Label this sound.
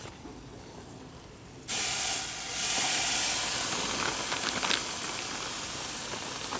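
sizzling meat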